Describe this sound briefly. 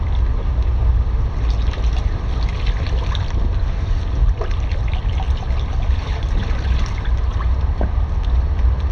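Pool water sloshing, splashing and dripping as a person wades and moves about in it.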